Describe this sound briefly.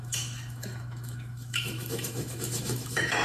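Knife and fork scraping and clinking against a platter while food is cut, with a few louder clatters.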